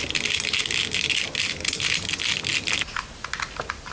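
2x2 Rubik's cube being scrambled: rapid clicking and clacking of its plastic layers turning, thinning to a few scattered clicks about three seconds in.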